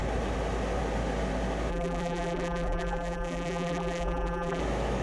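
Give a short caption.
Steady mechanical drone with constant hum tones, like heavy machinery running at idle.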